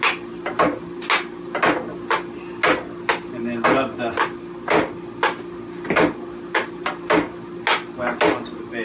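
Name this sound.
ski wax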